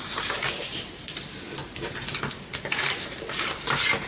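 A sheet of paper being folded and turned over by hand: faint rustling and crinkling of the paper, with a few sharper crackles, the clearest about three seconds in.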